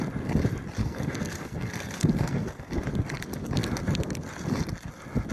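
Footsteps walking through dry crop stubble, about two steps a second, with wind buffeting the microphone.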